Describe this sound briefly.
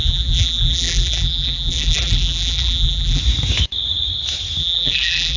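A steady, high-pitched insect drone.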